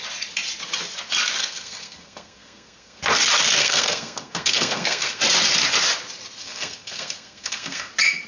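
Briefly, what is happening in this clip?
Dry magnolia leaves crackling and rustling in irregular bursts as they are handled and pressed into place by hand.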